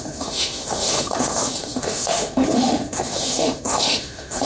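Wet squelching and irregular clicks of hands kneading masala-coated chicken pieces in an aluminium bowl, with occasional knocks of the meat and fingers against the metal.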